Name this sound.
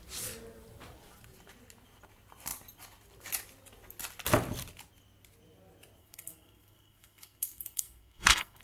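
door bolt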